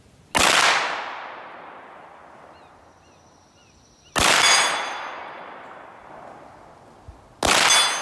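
Three slow, deliberate shots from an STI 2011 DVC Open race pistol with a compensator, loaded with 9mm major, each echoing away over a couple of seconds. A high metallic ring lingers after the second and third shots, a steel gong being hit at 50 yards.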